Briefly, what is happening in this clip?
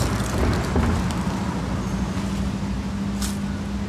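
Outdoor city street ambience.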